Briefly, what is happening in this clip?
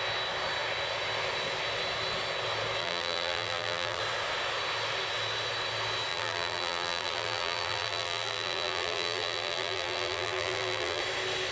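Boeing 747-400F jet engines running as the four-engined freighter moves on the ground, with a steady high whine.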